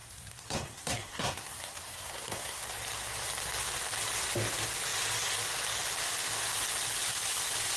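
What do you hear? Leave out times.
Soaked basmati rice sizzling as it fries in hot fat in a pot, being toasted before the stock is added.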